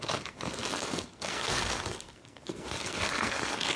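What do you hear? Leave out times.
Plastic mailer bag crinkling and tearing as it is cut open with scissors and pulled off a cardboard box, in bursts with short pauses.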